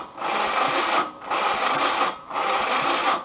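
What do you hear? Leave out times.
Willys L134 Go Devil four-cylinder engine turned over by its starter motor for a compression test.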